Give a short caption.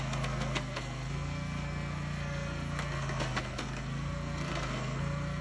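Petrol engine of a Toro tracked stump grinder running steadily at high speed while its cutting wheel grinds a tree stump.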